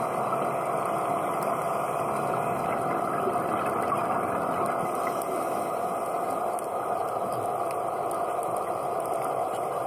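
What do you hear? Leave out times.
Steady underwater noise as picked up by a camera on a scuba dive: a continuous low drone with no sudden events.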